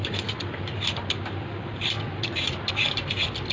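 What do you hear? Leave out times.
Y-shaped vegetable peeler scraping the skin off a raw potato in quick, irregular strokes, over a low steady hum.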